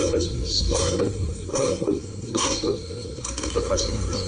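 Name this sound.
streetlight fixture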